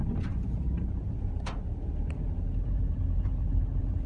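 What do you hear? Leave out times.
Car engine and road noise heard from inside the cabin: a steady low rumble as the car rolls slowly along a lane, with scattered sharp clicks and ticks.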